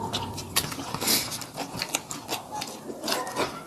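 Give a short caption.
Two people chewing and eating rice and egg curry by hand, with many short, irregular wet clicks from their mouths and from fingers mixing rice on steel plates.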